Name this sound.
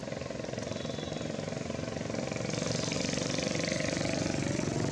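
vehicle engine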